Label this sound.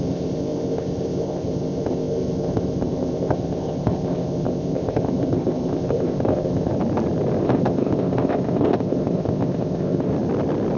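diesel locomotive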